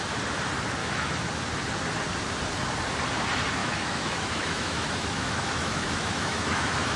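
A pair of narrow-gauge steam locomotives double-heading a train as they approach, heard as a steady rushing noise that slowly grows louder.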